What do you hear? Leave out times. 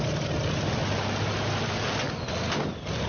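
Pratt & Whitney R-2800 Double Wasp twin-row, 18-cylinder radial aircraft engines starting and running.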